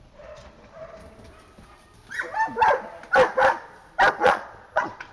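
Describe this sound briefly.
German shepherd dog barking at a helper in a blind, a hold-and-bark.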